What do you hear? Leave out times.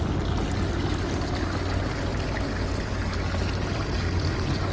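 Shallow seawater trickling and washing over pebbles in a low-tide pool, a steady watery rush with a low rumble underneath.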